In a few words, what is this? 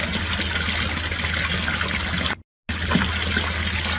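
fountain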